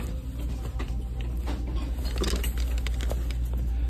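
Clothes being handled on a store rack: a few light clicks of plastic hangers and fabric rustling as a pair of khakis is turned over, over a steady low hum.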